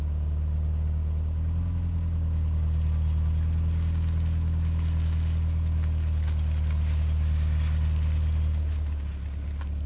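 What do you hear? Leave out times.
The exhaust of a Corsa's C20XE 2.0-litre 16-valve four-cylinder engine, heard close up, idling steadily.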